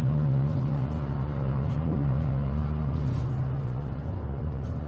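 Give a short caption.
Tugboat engines running steadily with a low hum, mixed with wind noise on the microphone.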